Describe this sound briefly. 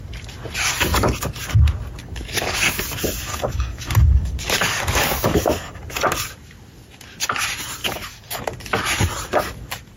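Glossy pages of a hardback booklet being turned and handled: faint, irregular paper rustles and slides, with a few soft thumps as the pages settle.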